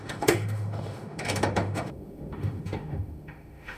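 A scatter of light clicks and knocks, the sharpest about half a second in and a cluster around one and a half seconds in: a screwdriver working the casing screws while the panels of a heat pump's outdoor unit are handled and lifted off.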